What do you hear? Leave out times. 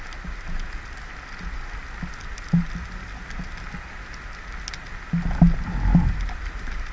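Underwater ambience heard through a camera housing on a speargun.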